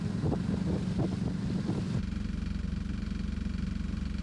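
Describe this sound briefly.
A sailboat's engine running steadily under way.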